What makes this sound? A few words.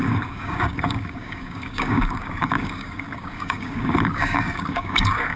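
paddle splashing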